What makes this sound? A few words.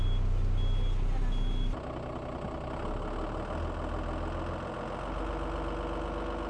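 bus engine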